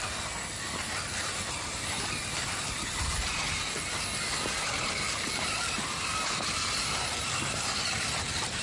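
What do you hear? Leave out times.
The Hobbywing Fusion Pro brushless motors of a motor-on-axle RC rock crawler whine as it inches up stone steps, the pitch wavering with the throttle. Scattered clicks are mixed in.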